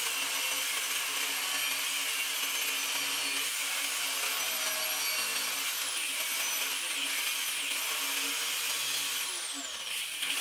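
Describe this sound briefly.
Electric angle grinder with an abrasive cut-off disc cutting through steel plate: a loud, steady high whine over a grinding hiss.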